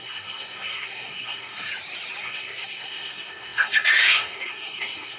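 Chickens calling in the coop, with one short, loud, harsh squawk about three and a half seconds in, over a faint steady hum.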